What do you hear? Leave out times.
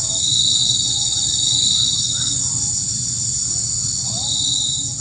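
A chorus of insects buzzing steadily at a high pitch.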